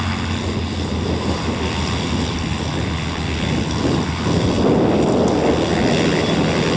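Twin inverted six-cylinder piston engines of an L-200A Morava light twin running at low power as it taxis on grass, with wind buffeting the microphone. The sound grows louder about five seconds in.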